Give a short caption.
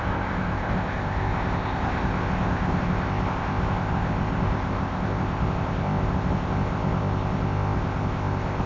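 Steady car road noise, heard from inside the cabin while driving through a road tunnel: a constant low rumble of tyres and engine with a hiss above it.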